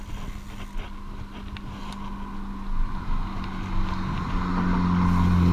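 Mountain bike rolling along a paved road, with rush and wind on the microphone. A low hum grows steadily louder through the second half.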